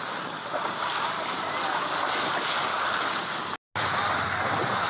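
Wind buffeting the microphone over choppy bay water washing and splashing, steady noise that grows a little louder in the second half. The sound cuts out completely for a moment just before four seconds in.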